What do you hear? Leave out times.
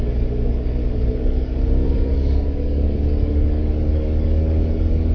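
Kawasaki ZRX1200S inline-four motorcycle engine running on the move under a heavy low wind rumble on the microphone.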